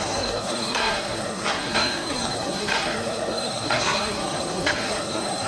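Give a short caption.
Observatory dome rotating on its drive.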